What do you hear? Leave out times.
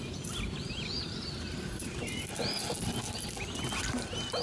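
Songbirds chirping, many short arched calls.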